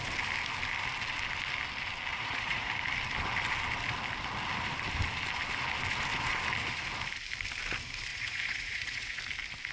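Mountain bike tyres crunching and crackling over a loose gravel road while coasting, with wind rumbling on the microphone.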